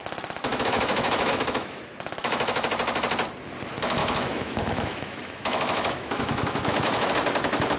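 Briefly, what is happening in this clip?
Full-auto machine-gun fire from several guns on a firing line: long rapid bursts that overlap and run almost without a break, with only short pauses between strings.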